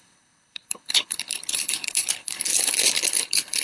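Clear plastic packet crinkling and crackling as it is handled and opened. The crackles begin about a second in and grow louder near the end.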